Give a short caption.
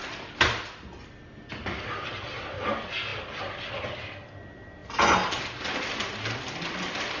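Dry macaroni pasta poured from a bag into a steel pan, rattling in spurts, with three sharp knocks along the way.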